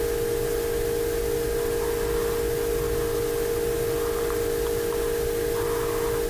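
Steady electrical hum with a faint hiss, and a few faint ticks about four and a half seconds in.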